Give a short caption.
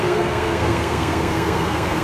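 Tokyo Metro 05 series subway train pulling into an underground station and braking: a steady running noise from the wheels on the rails.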